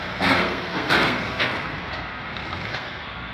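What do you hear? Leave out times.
Sports car's engine held at raised revs as the car creeps up a metal loading ramp into a car-carrier truck.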